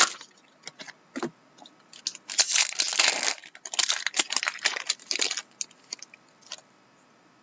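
Foil trading-card pack wrapper being torn open and crinkled by hand. A few sharp crackles come first, then two spells of dense crackling of about a second each, then scattered clicks.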